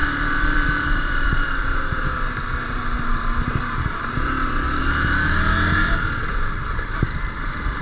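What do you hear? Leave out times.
Honda CBF150's single-cylinder engine running at low speed, its pitch rising and falling a few times as the throttle changes, under steady wind rumble on the microphone.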